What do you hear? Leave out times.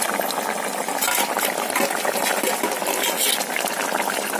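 Fish curry boiling hard in a wide metal kadai, a steady bubbling. Over it come frequent sharp clinks of a metal spatula against a steel plate and the pan as fried fish are slid into the curry.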